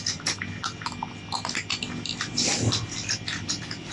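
Plastic courier mailer bag crinkling as a child's hands handle it to open it: faint, irregular crackles and clicks, with a brief rustle a little before three seconds in.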